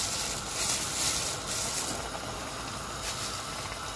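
Pork gukbap broth boiling hard in a pot, a steady bubbling hiss, a little busier in the first couple of seconds.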